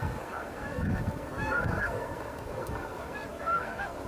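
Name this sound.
goose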